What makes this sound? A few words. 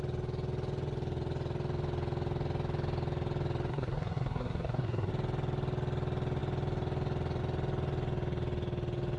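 boat engine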